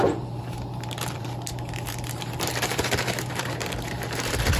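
Plastic zip-top bag of seasoned flour crinkling and rustling as it is handled and sealed, with a short, loud clack just after the start, over a steady low hum.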